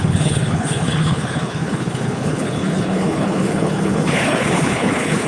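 Steady street background din with a low engine-like hum; the hum drops out abruptly about four seconds in, leaving a brighter hiss of traffic noise.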